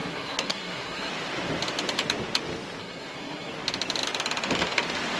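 Steady rush of wind and water on a sailing yacht under way, with bursts of rapid mechanical clicking about one and a half seconds in and again about three and a half seconds in.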